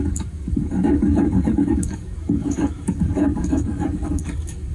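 Wax crayon scratching on paper, faint, in clusters of short strokes with brief pauses, as small marks are dabbed and colored in.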